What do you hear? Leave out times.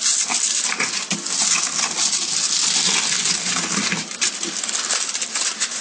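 Small plastic zip bags of diamond-painting drills crinkling and rustling with many small clicks as they are handled and put away.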